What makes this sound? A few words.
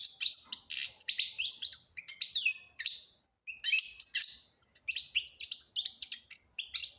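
goldfinch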